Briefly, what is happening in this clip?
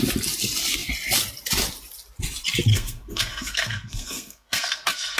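Footsteps rustling and crunching through dry leaf litter and twigs on the forest floor.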